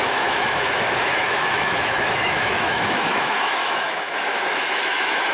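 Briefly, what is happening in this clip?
Passenger coaches of an express train rolling past at speed: a steady rumble and clatter of wheels over the rails, with a high squealing tone from the wheels.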